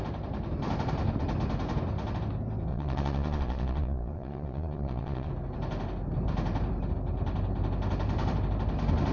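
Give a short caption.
Double-decker bus in motion, heard from the upper deck: a low engine drone under a dense, rapid rattling from the bus body and windows.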